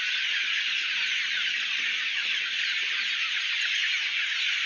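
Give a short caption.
A large crowded flock of chickens calling all at once: a dense, steady chorus of many overlapping high peeps and chirps.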